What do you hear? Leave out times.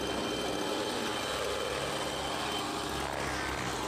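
Glow-fuel (nitro) engine of a 700-size RC helicopter running at idle just after being started, a steady small-engine buzz with a slightly wavering pitch.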